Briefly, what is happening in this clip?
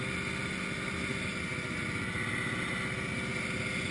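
Vintage snowmobile's two-stroke engine running steadily at cruising speed, heard from the driver's seat, its pitch rising and falling a little with the throttle.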